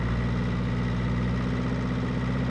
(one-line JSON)
{"title": "Morasko, field road near train tracks - tractor", "date": "2016-02-08 12:35:00", "description": "man working with a tractor, gathering some cut down branches into a trailer. (sony d50)", "latitude": "52.47", "longitude": "16.91", "altitude": "99", "timezone": "Europe/Warsaw"}